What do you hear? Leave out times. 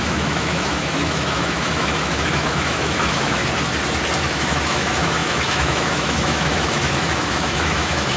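Water from a marble-clad fountain waterfall pouring down its tiered walls and splashing into the pool below.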